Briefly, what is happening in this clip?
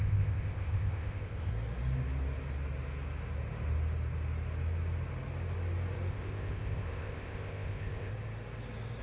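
Deep engine rumble whose pitch drifts up and down, from heavy vehicles and machinery while a ro-ro ferry is being unloaded at the quay.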